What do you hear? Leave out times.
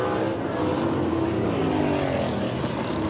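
Several V8 sprint car engines running around a dirt oval, their pitch rising and falling as the cars rev and pass.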